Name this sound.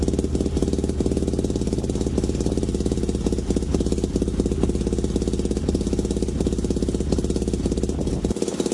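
rotary engine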